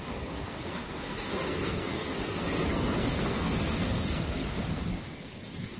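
Wind buffeting the microphone over the wash of surf, a loud low rumble that eases about five seconds in.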